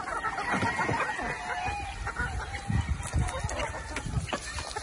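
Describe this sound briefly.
A flock of young gamecocks clucking and calling in short scattered bursts while they peck feed from a metal pan, with light taps and knocks from the pecking.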